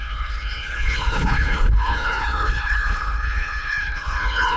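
Several Q500 pylon racers' model glow engines running flat out at once, their high whines at different pitches gliding and dropping as the planes pass. A sharp knock about two seconds in.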